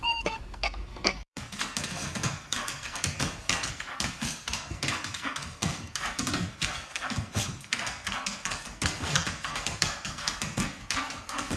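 Small white dog scrabbling about on a parquet floor: rapid, irregular clicking of its claws on the wood, mixed with grunting and snuffling.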